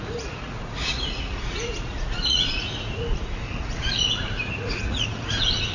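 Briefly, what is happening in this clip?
Several birds chirping and calling, with many short high notes and quick downward-sweeping whistles, over a softer repeated low note and a faint steady hum.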